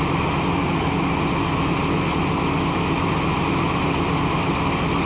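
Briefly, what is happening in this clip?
Farm machine engine running steadily at a constant speed: an even, unchanging drone with a steady hum.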